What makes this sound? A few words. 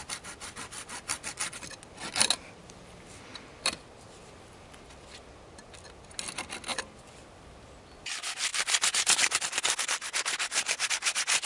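wood scraping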